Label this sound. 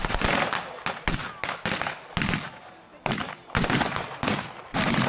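gunfire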